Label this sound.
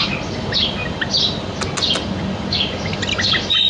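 bulbul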